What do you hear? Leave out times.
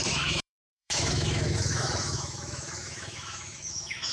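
Short, high-pitched animal calls falling in pitch, several of them, over a low rumble.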